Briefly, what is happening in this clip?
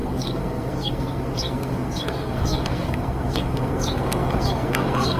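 A bird chirping repeatedly.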